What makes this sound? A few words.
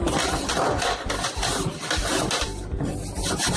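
scrubbing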